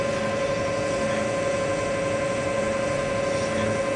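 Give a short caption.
Light clicks as an aluminium wheel hub is set into a metal lathe's chuck.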